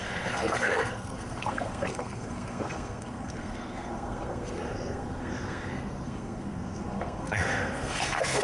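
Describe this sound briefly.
Water lapping and sloshing with faint gasping breaths.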